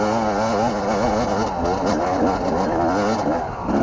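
Two-stroke dirt bike engine revving up and down over and over as the bike climbs a steep dirt hill under throttle.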